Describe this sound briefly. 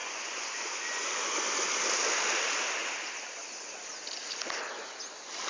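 Small waves breaking and washing up a sandy beach.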